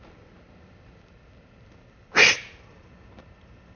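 A single short, sharp puff of breath, like a forceful exhale or a sneeze, about two and a half seconds in, over quiet room noise.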